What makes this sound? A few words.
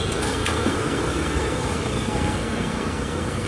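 traffic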